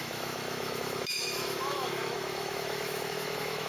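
A small engine on the tent crew's machinery running steadily at a constant speed, with one sharp metallic clink a little over a second in.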